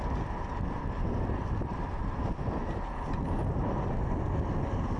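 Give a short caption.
Road traffic heard from a moving bicycle.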